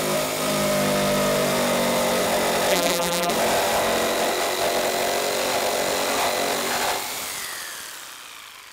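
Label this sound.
jigsaw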